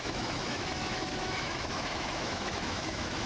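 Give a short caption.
Diesel-electric locomotive hauling a passenger train through a station without stopping.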